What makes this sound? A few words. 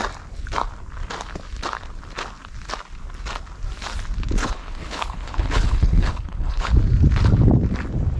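footsteps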